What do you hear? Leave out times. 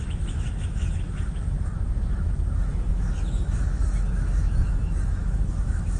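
Marsh ambience: many wild birds calling, with repeated rapid trills and chattering notes, over a steady low rumble.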